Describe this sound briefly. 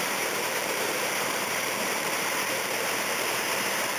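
A light aircraft's engine running steadily on final approach to landing, heard loud from inside the cabin.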